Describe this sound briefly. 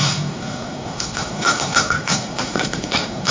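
An opened shotgun cartridge case being shaken and tapped to empty its black flake powder into a metal tin on a scale.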